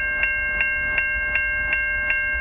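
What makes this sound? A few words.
train horn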